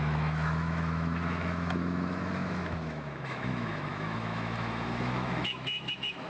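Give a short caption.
Off-road vehicle engine running steadily.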